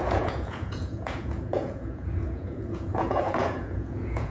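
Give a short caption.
Cooked crab shell cracking and crackling as it is pulled apart by hand, with a few small snaps.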